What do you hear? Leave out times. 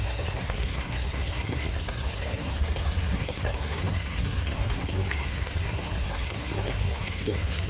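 Steady rush of flowing water, with a low rumble underneath and no break or change.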